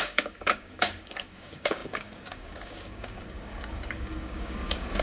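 Plastic housing of a Tefal clothes iron clicking and snapping as it is pried apart by hand: a quick run of sharp clicks over the first two seconds or so, then scattered clicks over a low handling rumble that grows louder toward the end.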